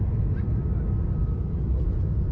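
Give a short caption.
Airliner cabin noise heard from a window seat: a steady low roar of jet engines and rushing air with a faint thin tone above it, as the plane descends over the city toward the airport.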